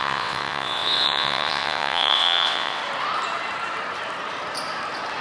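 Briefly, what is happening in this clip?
Indoor volleyball tournament din in a large echoing hall.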